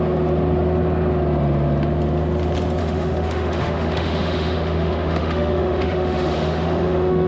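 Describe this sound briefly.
Vermeer S800TX mini skid steer engine running steadily while pulling a tree over by a rope tied to its attachment.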